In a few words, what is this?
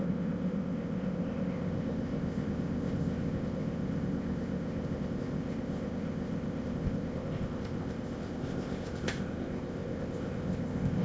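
motor hum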